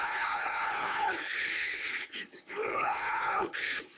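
A person's voice screaming in a few long, high, held cries with short breaks between them, the war cries of a play fight acted out with toys.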